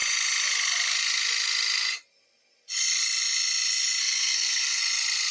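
Bowl gouge cutting the inside of a spinning wooden bowl on a lathe, a steady hiss of shavings being peeled off as the bowl is hollowed. The cut breaks off briefly a little over one and a half seconds in, then starts again.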